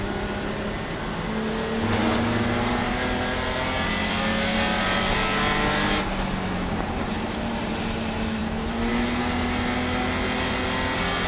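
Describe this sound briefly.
BMW E30 race car's six-cylinder engine heard from inside the cockpit, pulling hard under full acceleration. Its pitch climbs and drops back several times as it is shifted up through the gears, over wind and road noise.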